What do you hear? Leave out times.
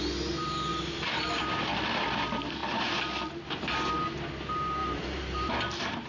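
Doosan DX140W wheeled excavator working an SRW14 railway attachment into track ballast: the engine and hydraulics run under load while the stones crunch and clatter against the blade.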